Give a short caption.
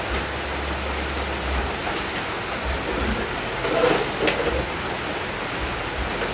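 Steady rushing hiss of water.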